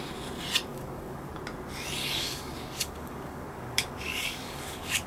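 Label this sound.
knife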